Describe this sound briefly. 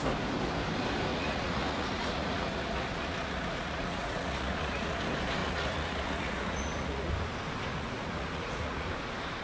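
A motor vehicle passing.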